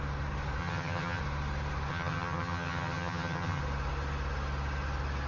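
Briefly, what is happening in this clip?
Zetor 7245 tractor's diesel engine running steadily under load while pulling a trailer along the road, heard from inside the cab as an even drone.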